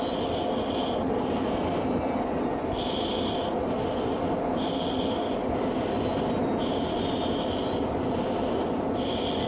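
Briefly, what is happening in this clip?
Steady cockpit noise inside an F-16 in flight, its jet engine and rushing air as heard on the cockpit recording.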